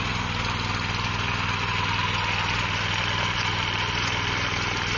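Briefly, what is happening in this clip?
Mini power weeder's small engine running steadily under load as its tines till the soil.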